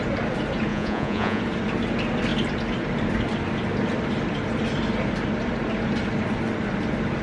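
Steady kitchen ventilation noise: an extraction fan running with a low hum, with faint scattered clicks over it.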